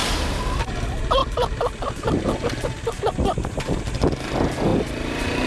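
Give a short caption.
Honda TMX 155's single-cylinder four-stroke engine running under wind noise on the rider's camera.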